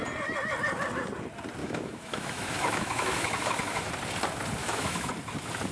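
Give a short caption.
Horse-powered treadmill and wooden grain separator running, a steady dense rattle as straw is fed through the threshing works.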